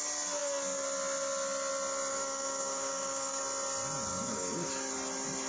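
Electric fuel pump on an engine test stand running with a steady whine and hiss, its pitch dropping slightly and settling about half a second in as it feeds fuel to the carburetor.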